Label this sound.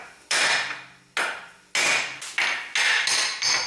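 hand tools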